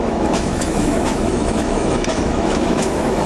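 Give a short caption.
Regional passenger train running along the track as heard on board.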